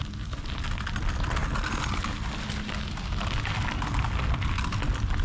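Irregular crackling and rustling over a steady low rumble.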